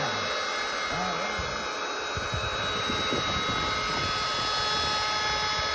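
A steady motor drone with a few fixed whining tones, from a machine running nearby. Just after it starts, two short rising-and-falling voice-like calls are heard over it, and scattered scuffs and knocks come during the tug play.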